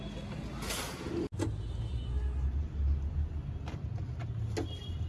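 Domestic pigeons cooing over a steady low rumble, with a couple of short sharp sounds in the second half.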